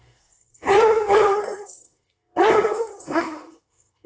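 German Shepherd barking loudly in pairs of sharp barks: territorial alert barking at a dog seen outside.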